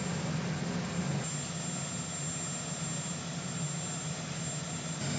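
Marine One, a Sikorsky VH-3D Sea King helicopter, running on the ground with its twin turboshaft engines: a steady low drone under a thin, high, constant whine.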